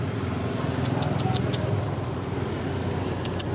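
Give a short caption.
A motor vehicle engine running.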